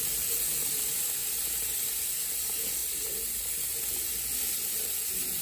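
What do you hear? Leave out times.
Chicken halves sizzling on a gas grill over open flames, a steady hiss of fat and basting sauce cooking.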